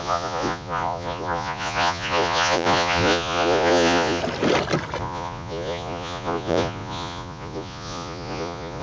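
Sea water splashing and sloshing against the side of a small boat, irregular and loudest in the middle, easing off in the last few seconds.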